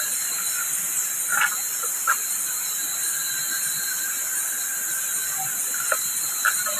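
A knife chopping through long beans onto a small wooden block: about five short, sharp chops at uneven intervals, the loudest just under one and a half seconds in. Behind them runs a steady high-pitched hiss of night insects.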